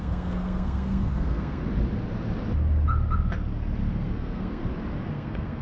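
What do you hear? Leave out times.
Street noise.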